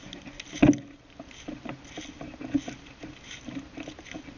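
Footsteps crunching and rustling through dry fallen leaves at a steady walking pace, with one sharp knock about a second in.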